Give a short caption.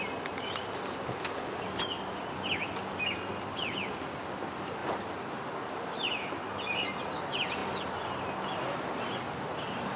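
Honeybees buzzing in a low, steady hum around an opened hive, over an even hiss. A bird chirps repeatedly throughout, and a few light knocks come from the wooden hive parts being handled.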